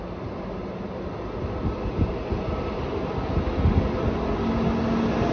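Electric locomotive hauling a passenger train on its approach, its rumble and wheel noise growing steadily louder, with a steady hum joining near the end.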